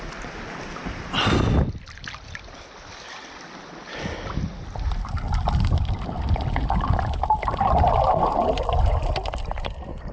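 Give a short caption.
Seawater sloshing and splashing against a camera held at the surface by a swimmer. The wash is uneven, with several sudden louder splashes.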